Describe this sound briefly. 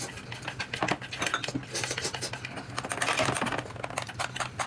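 Tableware clinking and clattering at a meal.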